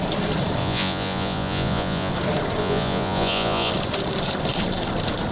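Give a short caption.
Chicken pieces grilling on a wire rack directly over a gas burner flame: a steady sizzle with scattered crackles.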